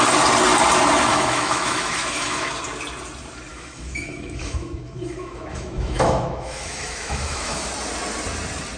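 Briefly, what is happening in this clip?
Commercial wall-hung toilet with a flushometer valve flushing.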